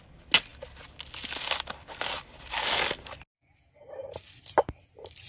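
Coconut husk being torn off on a pointed husking stake: crunching and tearing of the fibres in several rough bursts. After a sudden cut, a few sharp clicks of a stone roller knocking on a stone grinding slab.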